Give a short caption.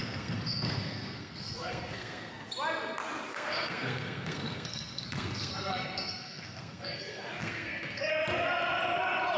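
Basketball being dribbled and bouncing on a hardwood gym floor during live play, with players' shouts and short high sneaker squeaks, all echoing in a large gym.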